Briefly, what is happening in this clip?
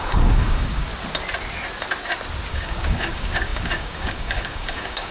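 Metal handling on a stone and tile saw's blade mount.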